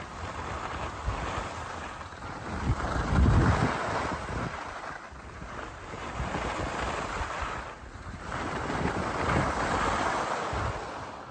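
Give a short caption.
Wind blowing across a handheld phone's microphone and skis hissing over packed snow on a downhill run. The rush swells and fades over and over.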